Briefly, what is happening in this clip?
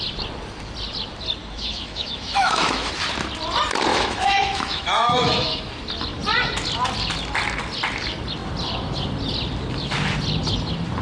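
Tennis rally.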